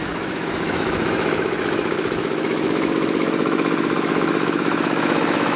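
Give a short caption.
Single-cylinder diesel engine of a walk-behind power tiller chugging steadily as it pulls a loaded trailer.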